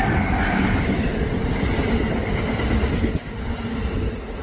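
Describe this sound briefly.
Amtrak passenger train hauled by an ACS-64 electric locomotive passing close at speed.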